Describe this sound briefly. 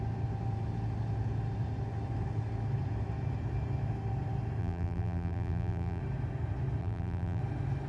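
Laverda M306 combine harvester running steadily as it harvests grain: a deep, even engine drone with a faint higher whine that comes and goes, growing slowly fainter.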